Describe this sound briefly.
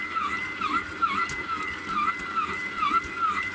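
Aobosi 6L stand mixer running at speed 3 with its dough hook kneading a stiff bread dough.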